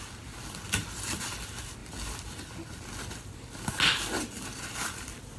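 Soft rustling and crinkling of a disposable diaper and baby wipes being handled during a diaper change, with a small click about half a second in and a sharp, louder click about three and a half seconds in.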